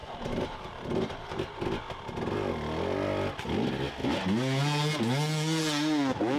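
Enduro dirt bike engine revving hard as the rider works the throttle on a difficult obstacle. It is choppy and uneven at first, then held at high revs from about three and a half seconds in, dipping and rising twice.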